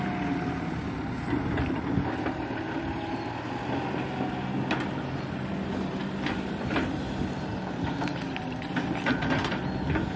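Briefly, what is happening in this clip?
Kato HD512E tracked excavator's diesel engine running steadily under working load.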